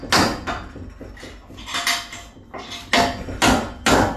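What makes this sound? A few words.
hammer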